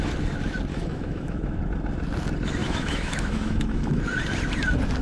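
Steady low rumble of wind and rippling water around a small fishing boat on open lake water, with a few faint high chirps in the second half.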